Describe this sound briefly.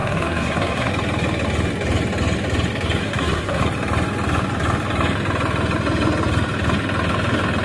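Sonalika tractor's diesel engine running under load as it pulls a loaded tipping trailer over loose earth.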